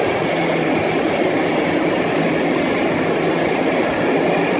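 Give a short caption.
A diesel-hauled freight train of tank wagons rolling steadily past.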